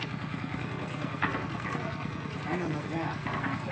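Small engine of a drum concrete mixer running steadily, with people's voices over it.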